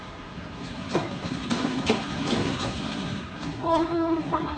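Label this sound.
sewing machine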